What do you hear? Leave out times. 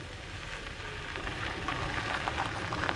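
A small car driving up a gravel road and pulling in, its tyres crunching over loose stones. The crunch grows louder as it comes close.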